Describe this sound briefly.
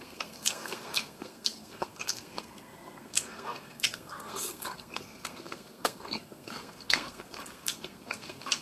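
Close-miked wet chewing and lip smacks of a person eating by hand, with crunchy bites of crispy fried pork belly (lechon kawali) among them.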